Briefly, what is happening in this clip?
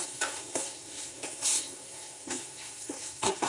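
Chopped onions frying in oil in a stainless steel kadai, sizzling with a steady hiss while they are stirred. A spoon scrapes and knocks against the pan several times at irregular intervals.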